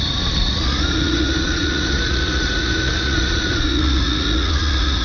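Losi DBXL RC buggy's Lehner 3080 brushless motor running on 14S, a high steady electric whine that steps up in pitch about half a second in and then holds, over a heavy low rumble, heard from a camera mounted on the car.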